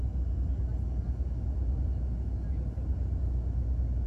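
Steady low road rumble heard from inside a vehicle's cabin at motorway speed: tyre and engine noise, even and unbroken.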